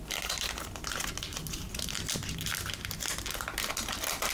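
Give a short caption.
Foil wrapper of a trading-card pack crinkling and tearing as hands peel it open, a dense run of irregular crackles.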